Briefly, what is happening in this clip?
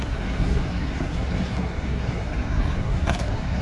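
Seibu 2000 series electric train standing at the platform, giving a low steady rumble.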